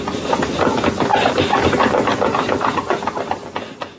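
Cloth rubbing over a lacquered wooden panel in quick strokes, a faint irregular scratchy patter of the hand-polishing stage with piano polish; it fades out near the end.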